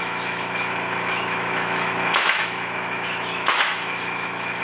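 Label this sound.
nail gun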